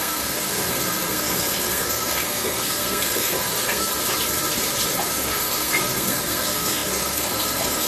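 Steady rush of running bath water from a handheld shower sprayer as a Great Dane puppy is rinsed in the tub.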